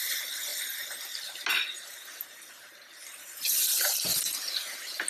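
Coxinhas deep-frying in hot oil in a small pan: a steady sizzle that fades over the first two seconds and swells again about four seconds in as a metal slotted spoon turns them, with a sharp click a little under two seconds in and another near the end.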